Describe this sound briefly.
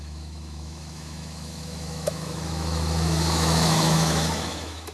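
A motor vehicle's engine running close by, with a steady low hum. It grows louder.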